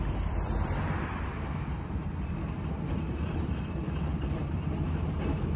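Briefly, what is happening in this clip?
Burrell 4040 and Fowler 19205 steam engines running along a road, their steady rumble growing louder as they approach.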